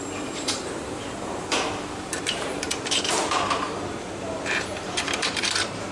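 Light metallic clicks and clinks as a gloved hand seats an alternator against the cast aluminium bracket of a Mercedes-AMG V8 engine. One click comes about half a second in, then two clusters of rattling clicks about midway and near the end, over a steady factory hum.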